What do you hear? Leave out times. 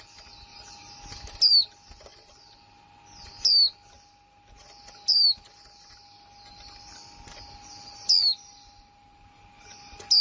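Female white-eye calling.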